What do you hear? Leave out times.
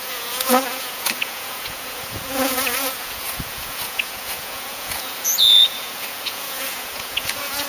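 Honeybees buzzing around an opened hive as a nuc is installed, individual bees flying close past the microphone so the buzz swells and fades.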